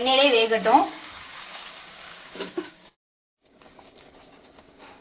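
A voice speaks for about a second, then pepper chicken frying in a pan with a soft sizzle. After a brief break there is only a faint steady hum and quiet stirring in a pan of curry.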